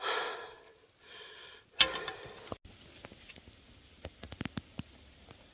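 A person's breathy sounds, three short ones in the first three seconds, the last the loudest; then faint scattered clicks and rustles.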